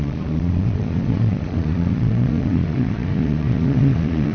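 A motor vehicle engine running steadily with a low hum.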